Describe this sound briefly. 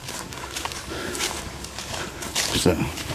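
Footsteps of a person walking on a sandy dirt trail covered in dry leaves and fallen palm fronds, as a run of separate, uneven crunching steps.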